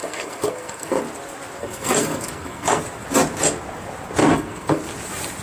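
A lawn tractor's plastic battery-compartment cover being fitted back into place under the seat: a handful of sharp plastic clacks and knocks about 1.5 to 4.5 seconds in, the loudest near the end.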